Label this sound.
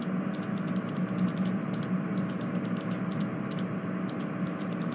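clicking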